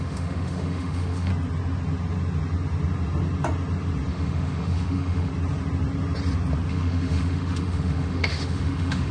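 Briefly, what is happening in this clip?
Steady low rumble and hum in a kitchen, with a few faint clicks, while mutton curry sits in an open pressure cooker on a lit gas stove.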